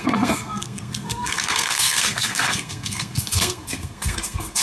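Crinkly rustling with scattered light clicks, densest about two seconds in, and a soft low knock about four seconds in.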